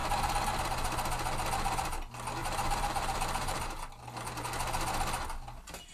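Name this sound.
sewing machine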